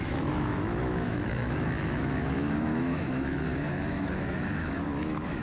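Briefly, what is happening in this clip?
Motocross bike engine under race load, revving up and down again and again as the rider opens and closes the throttle and shifts through the gears, heard close up from on the bike.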